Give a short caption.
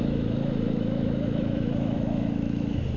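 Motorcycle engine running under way.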